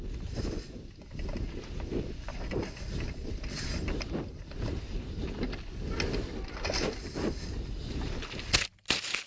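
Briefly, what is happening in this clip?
Skis slicing through deep powder snow with heavy wind rush on the camera microphone, loud and surging irregularly turn after turn.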